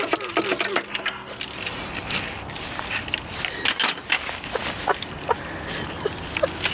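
Irregular metal clinks and knocks as the old alternator of a 2002 Toyota Camry is worked loose and lifted out of the engine bay.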